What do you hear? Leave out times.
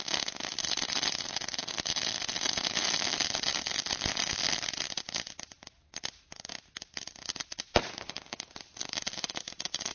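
Ground firework fountain spraying sparks.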